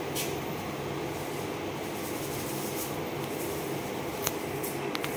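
Steady low machine hum with a few faint light clicks.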